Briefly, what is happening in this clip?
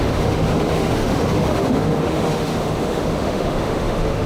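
Engines of a San Lorenzo motor yacht running with a low, steady hum as it crosses rough inlet waves, mixed with the wash of surf and wind buffeting the microphone.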